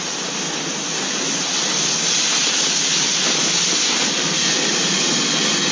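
Oxy-fuel cutting torch hissing steadily as it cuts through the wall of an 8-inch steel pipe. It gets louder about two seconds in, as the cut throws a heavy shower of sparks.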